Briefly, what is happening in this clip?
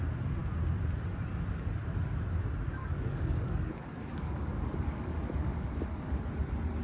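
Steady outdoor background noise dominated by a heavy low rumble.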